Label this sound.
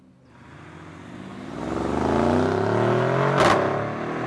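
car engine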